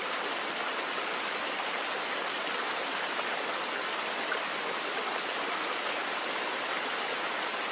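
Running water rushing steadily, as of a stream, in an even, unbroken flow.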